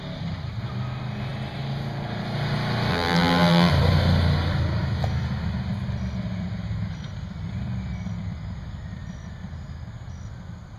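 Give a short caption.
1989 Yamaha Venture Royale 1300's V4 engine, breathing through used aftermarket exhaust pipes thought to be Jardine, riding past.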